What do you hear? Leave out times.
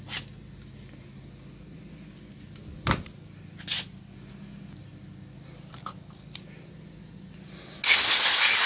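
Hand work on a Kawasaki FH451V small engine with its cylinder head off: scattered light clicks and scrapes of tools and metal parts over a low steady hum.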